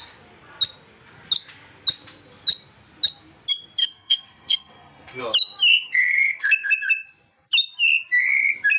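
White-rumped shama singing: a string of sharp calls about twice a second, then a quick run of short notes, then clear whistled phrases until near the end.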